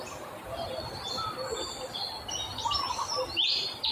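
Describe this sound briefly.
Forest birds calling and chirping.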